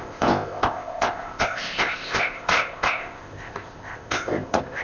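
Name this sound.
hammer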